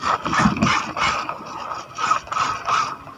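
Spinning reel being cranked to retrieve a lure, its gears whirring in a string of short bursts, about two a second, with a brief pause in the middle.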